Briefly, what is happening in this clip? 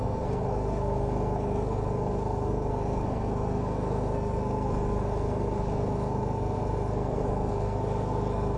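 Small engine running steadily aboard a wooden fishing boat: an even, unbroken drone.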